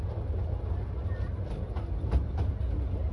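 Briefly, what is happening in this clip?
Miniature railway carriage rolling along the track: a steady low rumble with repeated clicks and knocks from the running gear.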